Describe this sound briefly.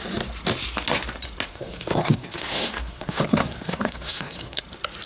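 Plastic shrink-wrap torn and peeled off a cardboard box, with irregular crinkling, scraping and small clicks as the wrap comes away and the cardboard box is opened.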